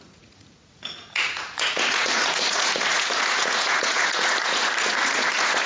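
Audience applauding, starting about a second in and then clapping steadily and loudly.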